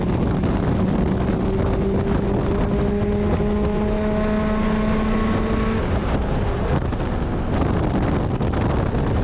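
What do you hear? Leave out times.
Built 2019 Subaru WRX STI's turbocharged flat-four engine under hard driving, heard from inside the cabin over steady road and wind noise.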